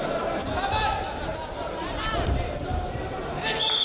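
Wrestling shoes squeaking on the mat with thuds of bodies as one wrestler lifts the other and takes him down. Men shout in the background of a large, echoing hall, and a short high whistle sounds near the end.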